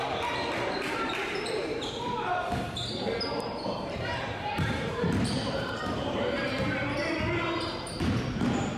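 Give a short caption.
Basketball being dribbled on a gym floor, with scattered voices of players and spectators echoing in the hall.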